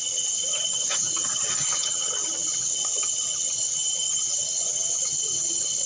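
Night-time chorus of crickets and other insects singing steadily at a high pitch, with a couple of faint clicks about a half and one and a half seconds in.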